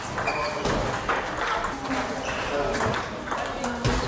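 Table tennis balls clicking off bats and tables, many irregular strikes from several tables at once in a large hall, with voices in the background.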